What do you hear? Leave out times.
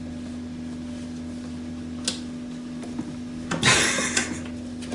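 A steady low hum under a few light clicks.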